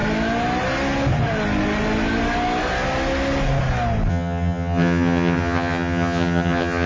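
Car engine heard from inside the cabin, accelerating hard through the gears from about 20 to over 110 km/h. Its pitch climbs, drops at gear changes about one and a half and four and a half seconds in, then climbs again.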